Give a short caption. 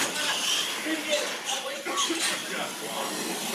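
Radio-controlled monster trucks racing, their motors and tires running under the steady chatter of people in a large hall.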